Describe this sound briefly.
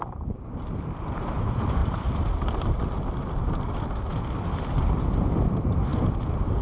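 Mountain bike running down a dirt trail at speed: wind on the microphone and tyres rolling and rattling over dirt and bumps, with occasional knocks. A few sharp clicks open it.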